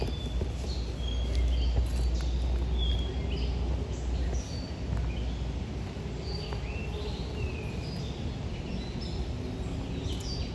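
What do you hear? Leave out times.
Several small birds chirping and calling in short, scattered notes over a low rumble of background noise.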